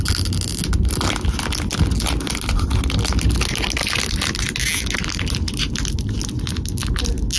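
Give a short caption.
Foil Pokémon booster pack wrappers crinkling and tearing open by hand: an irregular run of sharp crackles and rips.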